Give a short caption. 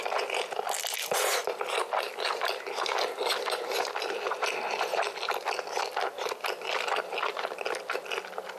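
Close-miked eating sounds.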